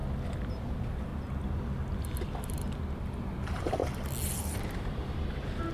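Steady low rumble of wind on the microphone, with a brief hiss about four seconds in.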